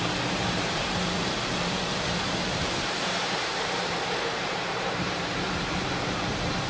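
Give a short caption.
Water jets of an automatic car wash spraying and drumming on a car's windshield and roof, heard from inside the cabin: a loud, steady rush with a low hum beneath.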